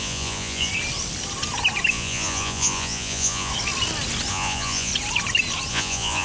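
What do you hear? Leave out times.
Small birds chirping and calling continually.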